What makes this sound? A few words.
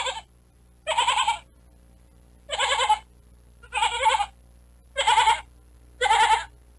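goat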